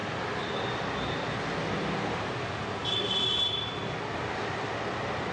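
Diesel-hauled passenger train running on the track: a steady, loud rumble of wheels and coaches, with a short high-pitched squeal about two and a half seconds in.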